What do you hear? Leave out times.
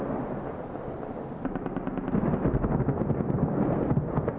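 Anti-aircraft guns firing in a sustained barrage.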